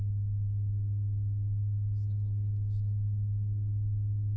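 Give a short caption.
Arctic P120 PWM 120 mm PC fan recorded at about 1 cm, running with a strong steady low hum and fainter higher tones.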